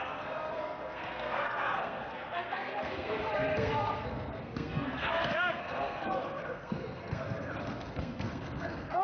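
Dodgeballs bouncing and smacking on a hard gym floor and walls during live play, amid players' shouts in a large gymnasium.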